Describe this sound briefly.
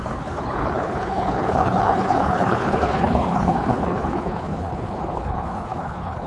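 A vehicle passing by.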